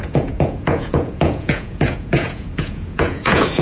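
A mixing utensil beating a creamed butter, sugar and vanilla mixture and knocking against the side of a glass mixing bowl, about four knocks a second, with the loudest knocks near the end.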